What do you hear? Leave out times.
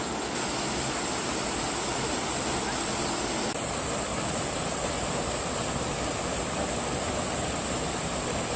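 Small waterfall pouring into a rock pool: a steady rush of falling, splashing water.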